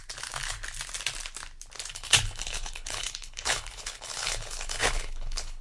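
Foil wrapper of a Magic: The Gathering booster pack crinkling and tearing as it is ripped open by hand, with a few sharp crackles; near the end the foil rustles as the stack of cards is pulled out.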